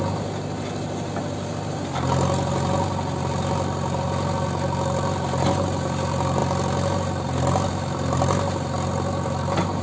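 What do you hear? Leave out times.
Diesel engine of a JCB 3DX backhoe loader running under load as the backhoe arm works.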